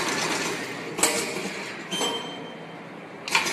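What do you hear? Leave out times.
Automatic wire-stripping and terminal-crimping machine working through its cycle.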